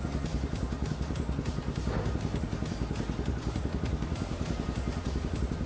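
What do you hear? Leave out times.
Motorstar Xplorer Z200 II motorcycle engine idling steadily in neutral, an even rapid putter. The bike is nearly new, about four months old with some 2,100 km on it.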